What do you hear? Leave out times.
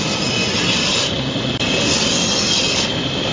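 Table saw cutting wooden boards in a series of passes, with several brief drops in the high cutting noise between them.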